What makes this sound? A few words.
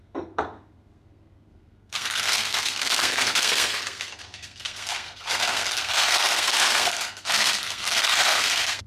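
parchment paper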